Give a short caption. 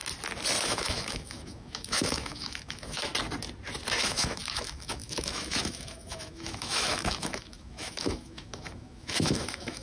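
Vinyl LP jackets being flipped through one by one in a record crate.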